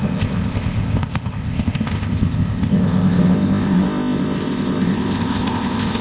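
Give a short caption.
Yamaha MT-09's inline-three engine running on the move, its revs rising and easing off several times.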